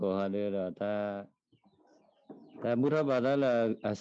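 A man's voice in long, drawn-out syllables: three held sounds in the first second and a half, then after a pause a longer stretch that wavers up and down in pitch.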